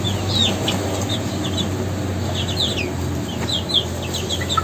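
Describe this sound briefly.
Caged chickens at a poultry market: soft, occasional clucks under a steady scatter of short, high chirps.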